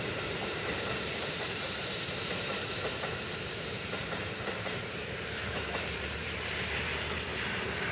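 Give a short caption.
Keikyu electric commuter train running past on the main line with a steady rumble of wheels on rail.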